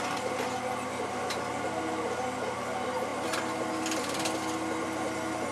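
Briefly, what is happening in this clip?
Commercial kitchen ambience: a steady hum of exhaust hood and kitchen equipment, with scattered sharp clatters of cookware and utensils as a cook works at the range.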